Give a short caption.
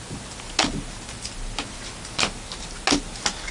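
Stack of glossy Panini Optic trading cards being thumbed through by hand, the cards flicking and snapping against each other in sharp, irregular clicks, about five loud ones with fainter ones between.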